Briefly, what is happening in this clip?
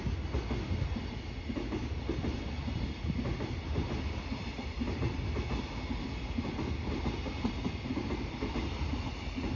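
Freight train of container flat wagons passing at speed: steady wheel rumble with a rhythmic clickety-clack of wheels over rail joints.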